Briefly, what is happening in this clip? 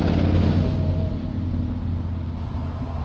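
A motor vehicle passing by.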